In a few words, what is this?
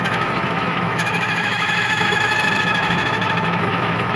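lathe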